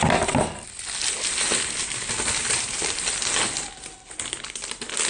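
Plastic packaging crinkling as a small camera lens is unwrapped by hand, with a few sharp clacks in the first second.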